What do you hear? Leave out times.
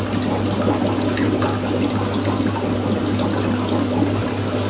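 Aquarium water circulating: a steady trickling, splashing water noise with fine crackles, over a steady low hum from a pump.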